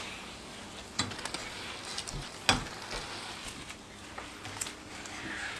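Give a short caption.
Occasional sharp knocks and taps of hand candy-making work at a work table.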